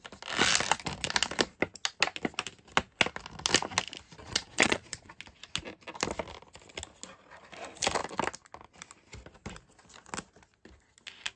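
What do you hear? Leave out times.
Thin plastic packaging crinkling and crackling, with scattered small clicks, as plastic toy pieces are worked out of a moulded plastic tray. It comes in spells with short pauses.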